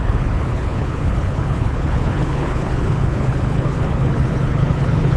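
Steady street traffic: a continuous low hum of motorbike and car engines on the road.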